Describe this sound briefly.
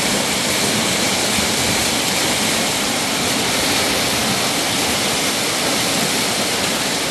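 Steady rushing of river water, an even unbroken noise.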